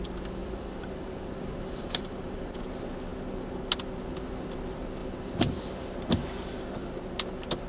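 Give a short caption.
Steady low hum of an idling vehicle engine.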